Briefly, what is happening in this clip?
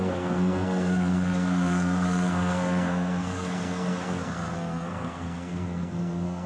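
Mini jet boat's Kawasaki 550 two-stroke jet ski engine running at a steady high throttle as the boat skims past.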